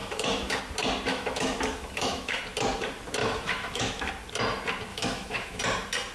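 Repeated light metallic taps, about two or three a second, as a taper roller bearing cone is tapped down an electric motor's armature shaft through an old box spanner used as a drift tube.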